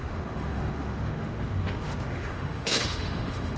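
A single sharp smack about three seconds in as a pitched baseball strikes the smart target board, over a steady low rumble of city traffic.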